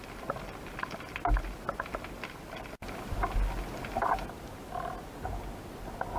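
Underwater sound heard through a camera housing: scattered sharp clicks and knocks from a spearfisher's gear and handling, the loudest about one and a half seconds in, over a low rumble of water movement.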